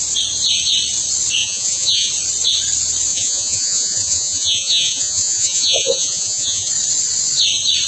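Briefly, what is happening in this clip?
Insect chorus.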